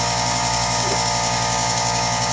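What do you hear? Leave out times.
Light clicking and scraping of a screwdriver turning the pressure switch's adjustment screw.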